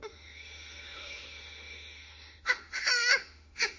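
A woman laughing: a long breathy stretch, then a few loud, high-pitched bursts of laughter a little under three seconds in.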